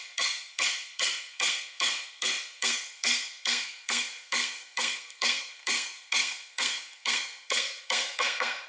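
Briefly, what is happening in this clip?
Wood being chopped with a hand blade.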